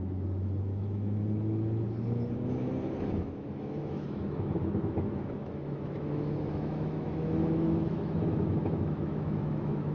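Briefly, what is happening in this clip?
Hyundai Kona N's turbocharged 2.0-litre four-cylinder under hard acceleration, heard from inside the cabin. The engine note climbs with the revs and drops back sharply at each gear change, several times over, with a few short sharp knocks around some of the shifts.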